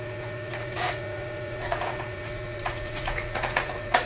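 Steady electrical hum under scattered short clicks and smacks as children eat chicken feet with their hands over a foil-covered tray. The clicks are loudest and come closest together near the end.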